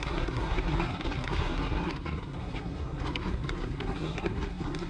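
Wind rumbling on the microphone, with tyre and road noise from a bicycle riding slowly over rough, patched asphalt. Scattered small clicks and knocks run through it.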